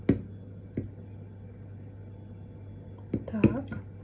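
Two light clicks of a plastic measuring jug in the first second as melted soap base is poured from it into a soap planter, then a low steady hum.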